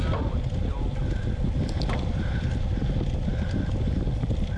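Wind buffeting the microphone: a loud, fluttering low rumble, with a faint click about two seconds in.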